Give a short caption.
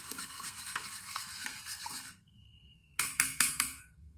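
Wire whisk stirring thin gram-flour and yogurt batter in a bowl.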